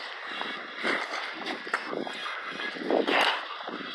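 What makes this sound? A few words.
footsteps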